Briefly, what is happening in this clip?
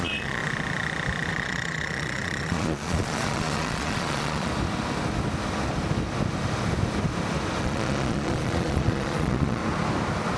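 Steady engine and road noise from moving through city traffic among motorbikes and cars.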